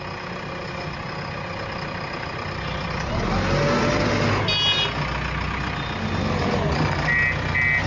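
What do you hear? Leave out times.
JCB 3DX backhoe loader's diesel engine running under load, revving up and down repeatedly as the loader bucket works.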